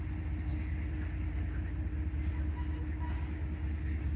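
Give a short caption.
Freight train cars rolling past, giving a steady low rumble of wheels on rail.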